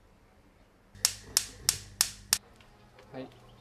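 Five sharp clicks in quick, even succession, about three a second, over a faint low hum.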